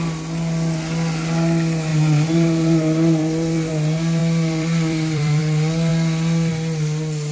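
Vacuum cleaner running, sucking up sandblasting grit, a steady motor hum with airy hiss whose pitch wavers slightly as the nozzle is worked; it cuts off abruptly near the end.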